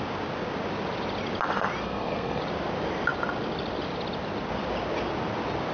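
A croquet mallet strikes a ball with one sharp, loud knock about one and a half seconds in, followed a moment later by a second, lighter knock and, a second and a half after that, a faint click.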